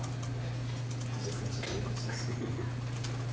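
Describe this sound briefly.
Laptop keyboard typing: quick, irregular key clicks.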